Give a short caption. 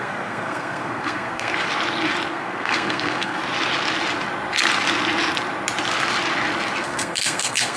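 Kitchen sounds of cooking noodle soup: broth simmering with a soft hiss.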